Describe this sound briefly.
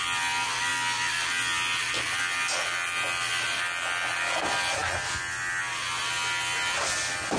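Cordless pet clipper with a #40 blade running steadily as it cuts through a standard poodle's coat against the growth of the hair, with a few light knocks from the clipper and handling.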